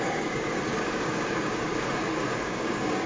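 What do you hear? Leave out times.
Borde self-pressurizing stove burning white gas (naphtha) under a pot of water, a steady, even hiss from the burner.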